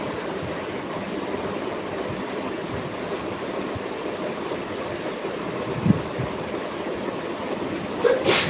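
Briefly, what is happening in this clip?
A steady rushing background noise.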